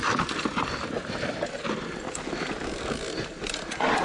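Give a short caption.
Electric mountain bike rolling down a rocky dirt trail: the tyres crunch over loose stones and dirt, and the bike rattles and knocks over the rocks.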